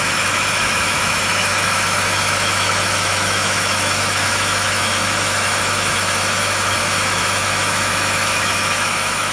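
Ten-spindle high-speed coil winding machine running steadily, winding wire onto shaded-pole motor stators: an even mechanical whir over a steady low hum.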